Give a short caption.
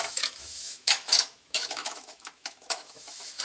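Loose plastic Lego pieces clattering and clicking against each other as they are handled.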